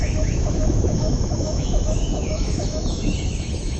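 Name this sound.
insects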